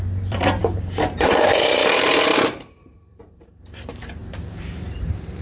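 A power tool runs in one burst of about a second, a loud rapid rattling buzz, with light clicks and knocks of parts being handled before and after it.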